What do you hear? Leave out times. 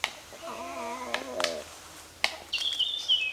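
Woodland birds calling.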